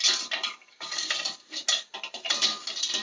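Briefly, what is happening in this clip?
Stones being stirred around in a steel saucepan of liquid, scraping and clattering against the pan in an irregular run of grinding rattles, with brief pauses between strokes.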